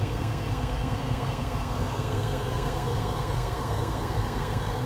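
Steady wind noise of air rushing past the cockpit of a Duo Discus glider in flight: an unbroken low rumble with a hiss above it.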